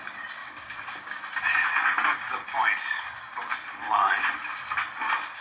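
A film soundtrack playing through a laptop's small speakers and picked up in the room: thin, tinny voices and sound from the movie, with no bass.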